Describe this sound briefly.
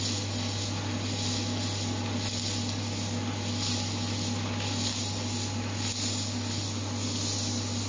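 Robotic MIG welding arc on thick metal tube and plate, a steady crackling hiss over a constant low hum.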